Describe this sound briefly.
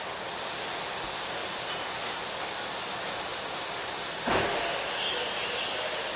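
Steady background noise of an enclosed garage.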